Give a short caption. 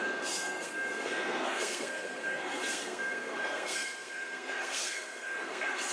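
Double-stack intermodal freight cars rolling past.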